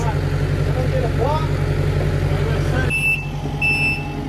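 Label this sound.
track loader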